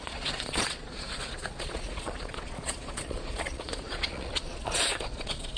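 Eating sounds: a person biting into and chewing spiced roast chicken, with small crackly ticks and sharper bites at the start, about half a second in and about four and a half seconds in.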